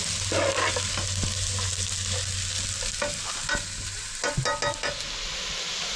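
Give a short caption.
Sliced onions frying and sizzling in oil in a metal pan, with a metal spoon stirring and scraping against the pan in sharp clinks; the clinks come thick and fast later on.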